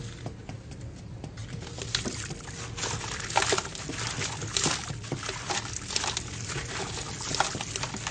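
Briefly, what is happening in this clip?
Hands crumbling wet sand-cement chunks into a bowl of water: a dense, irregular gritty crackling, with splashing and trickling as the crumbs and grit fall into the water.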